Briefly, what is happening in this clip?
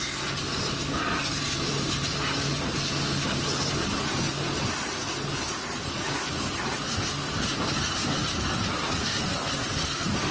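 High-pressure washer jet spraying water against the underside and rear of a car, a steady hiss with a low steady hum beneath it.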